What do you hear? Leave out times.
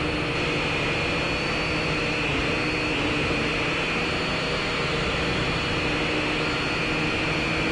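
SYMA X5HC-1 quadcopter's motors and propellers whining steadily and loudly, heard right at the drone's own camera, the pitch wavering slightly up and down as the motors adjust to hold the drone in the wind.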